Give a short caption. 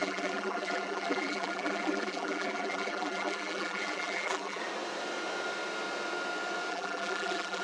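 Running noise of a CTA 3200-series rail car heard from inside, with wheels on the rails and steady electrical whines from the traction equipment.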